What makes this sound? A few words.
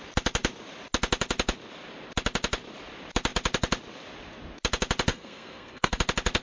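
machine gun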